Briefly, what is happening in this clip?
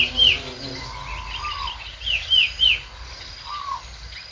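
Bulbuls calling.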